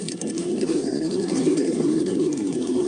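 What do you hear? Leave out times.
Simulated engine sound from a WonVon engine sound simulator, played through a speaker in a Redcat Gen8 V2 RC crawler. It revs up and down over and over with the throttle.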